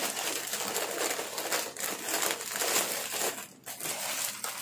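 Plastic packaging crinkling and rustling as a polythene PPE kit bag and its plastic-wrapped contents are handled and pulled out, a dense run of small crackles with a brief lull about three and a half seconds in.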